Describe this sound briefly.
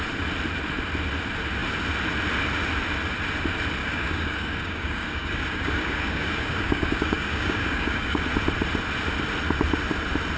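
Steady wind rushing over the microphone during a fast downhill ride.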